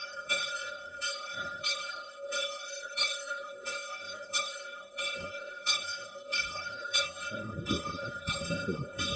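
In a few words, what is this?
clock bell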